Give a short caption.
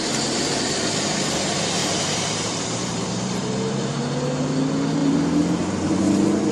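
Engine and road noise inside a moving car's cabin.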